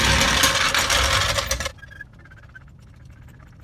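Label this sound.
floor jack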